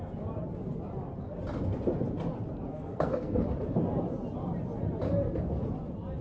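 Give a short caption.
Candlepin bowling alley din: steady background chatter of bowlers with several sharp clatters of balls and pins spread through it.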